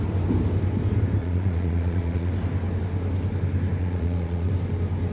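Steady low drone of a jet airliner, an even rushing noise over a constant low hum, with no distinct events.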